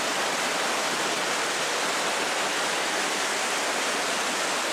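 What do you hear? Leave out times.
White water of a mountain stream tumbling over boulders in a gorge: a loud, steady rushing of water.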